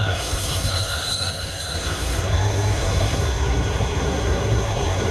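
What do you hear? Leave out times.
Diesel-hauled double-deck passenger trains running past station platforms: a steady low rumble of engine and wheels on the rails.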